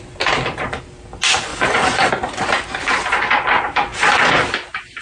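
Paper rustling and crinkling in irregular bursts as the sheets laid over the glass on the heat press are handled and peeled back, with a sharp tap about a second in.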